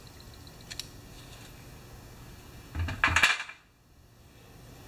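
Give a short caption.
Light metallic clicks and taps of a small screwdriver working on a chainsaw's Zama carburetor over a metal parts tray.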